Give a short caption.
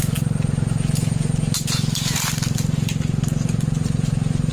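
Hand pruning tool cutting into a jackfruit branch: irregular crackling snips and the rustle of the branch and leaves being handled. A steady low hum runs underneath.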